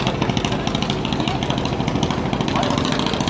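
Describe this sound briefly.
An engine running steadily, with a low hum and a fast, even pulse that doesn't change.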